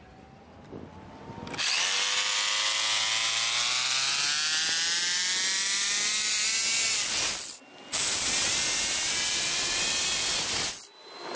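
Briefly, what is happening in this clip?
Teeno SDS Plus rotary hammer drill boring into concrete with an 8 mm masonry bit, its motor whining under load.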